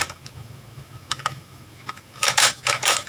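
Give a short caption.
Plastic 3x3 Rubik's cube being turned by hand.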